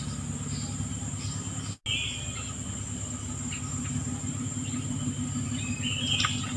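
Forest ambience: a steady high-pitched insect drone over a steady low hum, with short chirps about one and a half seconds in and again near the end. The sound drops out for an instant about one and a half seconds in.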